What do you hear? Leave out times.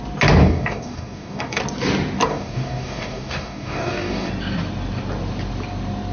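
Elevator arriving and its door mechanism working.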